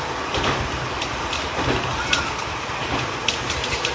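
Nankai Koya Line electric train running at speed, heard from just behind the cab: a steady rumble of wheels on rail with irregular sharp clicks and ticks.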